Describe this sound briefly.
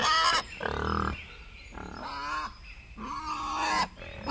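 Wild boar and piglets grunting.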